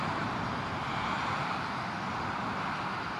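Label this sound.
ambient noise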